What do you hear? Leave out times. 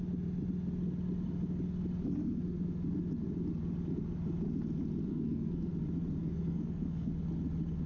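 2005 Harley-Davidson Softail Springer Classic's Twin Cam 88B V-twin engine and exhaust running steadily under way, with a constant engine note.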